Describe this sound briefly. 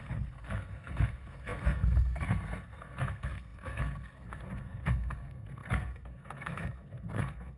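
Water splashing and rushing along the hull of a Sunfish sailing dinghy under way, in uneven surges, with wind buffeting the microphone in low gusts.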